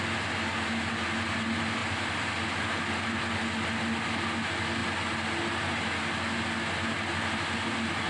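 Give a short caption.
Steady background noise, an even hiss with a faint low hum, holding at the same level throughout.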